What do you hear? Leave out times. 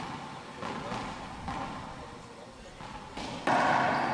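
A racquetball being hit by racquets and striking the walls and floor in an enclosed glass-walled court, each hit a sharp pop with a ringing echo.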